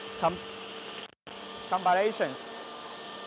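Steady whir and hiss of running machinery with faint constant hum tones under it. A short spoken syllable comes just after the start and a brief voiced 'uh' around one and a half seconds in, and the sound cuts out for a moment about a second in.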